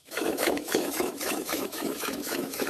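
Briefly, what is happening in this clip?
Milk squirting from a cow's teats into a pail during hand milking: a fast, steady rhythm of swishing strokes from alternating hands.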